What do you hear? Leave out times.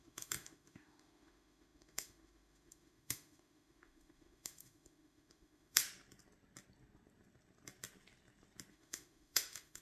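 Thin wax candle burning tilted over a bowl of water, with molten wax dripping into the water.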